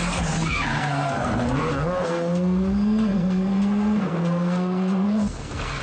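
Škoda Fabia R5 rally car's engine pulling hard out of a corner, the revs climbing and dropping in steps with quick gear changes. The sound breaks off abruptly near the end.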